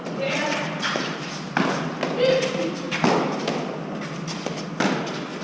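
Rally of Eton Fives: the hard fives ball is struck by gloved hands and bounces off the concrete walls and floor of the court, a sharp smack every second or two. Short calls from the players are heard between the shots.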